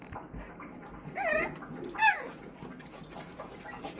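A puppy gives two short, high-pitched yelps during play, about a second and a half and two and a quarter seconds in, the second sliding down in pitch.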